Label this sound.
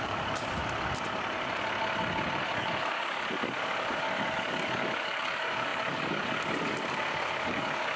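outrigger alarm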